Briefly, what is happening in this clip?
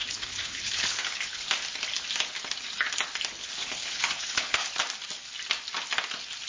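Meatball and vegetable skewers frying in hot olive oil in a non-stick pan.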